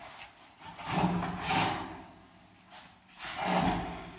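Heavy wood stove being shoved and slid across the floor in short pushes, scraping, with two main scrapes each about a second long.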